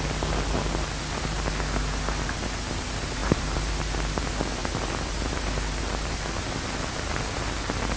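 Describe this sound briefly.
Steady hiss with a low hum and a few faint clicks: the background noise of an old film soundtrack.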